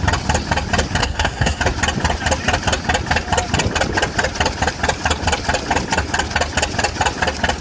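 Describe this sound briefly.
John Deere A two-cylinder tractor engine running steadily under load, belted to a Baker fan, with an even, rapid, rhythmic exhaust beat. It is being run in on the load after recent engine work.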